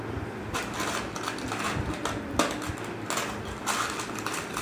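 Hair rustling and scratching under fingers close to the microphone as a rolled section of hair is twisted and tucked into place, in irregular soft bursts.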